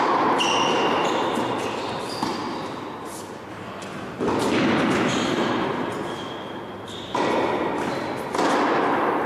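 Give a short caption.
Tennis ball struck hard with rackets: four sharp hits.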